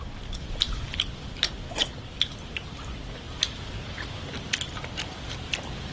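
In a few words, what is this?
rooster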